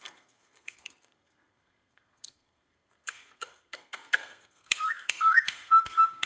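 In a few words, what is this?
whistling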